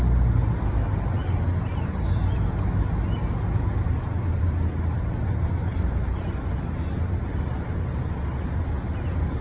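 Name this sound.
traffic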